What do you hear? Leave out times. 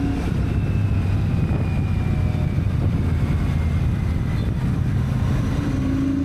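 Royal Enfield Shotgun 650's parallel-twin engine running while the bike is ridden, mixed with steady wind and road noise. The loud engine note holds fairly steady, rising and falling a little in pitch.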